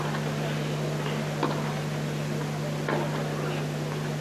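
Tennis ball struck by rackets in a rally: four sharp strikes about a second and a half apart, over a steady low hum.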